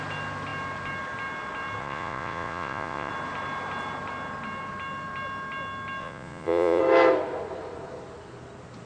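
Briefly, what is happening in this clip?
Grade-crossing warning bell ringing steadily as the crossing gates come down.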